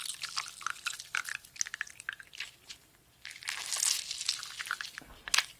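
A lemon being handled and worked by hand in a kitchen: a run of small crackly, wet crunches and clicks, with a short lull about halfway, a denser patch just after, and one sharper click near the end.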